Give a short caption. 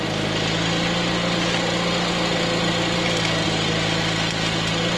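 A small engine runs steadily over a constant crackling hiss.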